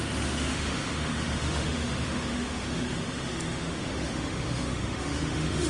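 Road traffic with a motor vehicle engine running close by: a steady low rumble that eases a little in the middle and swells again near the end.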